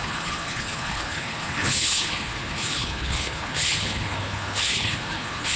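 Automatic rollover car wash running, its rotating brushes scrubbing a car's bodywork with water spraying: a steady rushing hiss, with repeated brief louder swishes from about two seconds in as the bristles sweep the body.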